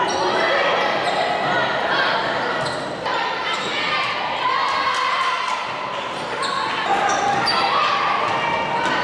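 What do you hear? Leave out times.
Live volleyball rally in a gymnasium: players calling and spectators shouting, with the thuds of the ball being struck.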